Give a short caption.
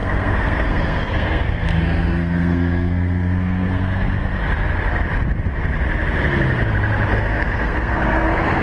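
Steady road-traffic noise from engines and tyres on a busy multi-lane avenue.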